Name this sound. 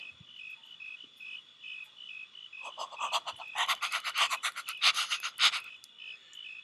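cricket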